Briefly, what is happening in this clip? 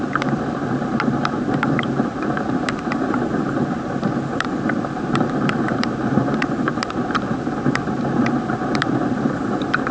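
Raindrops tapping irregularly on a plastic action-camera waterproof housing, sharp scattered ticks over a steady muffled hiss heard through the sealed case.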